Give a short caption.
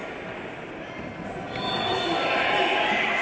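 A futsal ball being kicked and bouncing on a hard sports-hall floor, a scattered series of thuds that echo in the hall.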